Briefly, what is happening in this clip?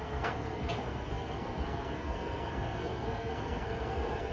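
Diesel multiple unit idling at a station platform.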